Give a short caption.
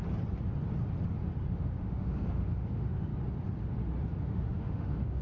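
Cabin noise of an Airbus A330-300 airliner rolling on the ground before takeoff: a steady, loud, low rumble of engines and wheels, with a few faint clicks.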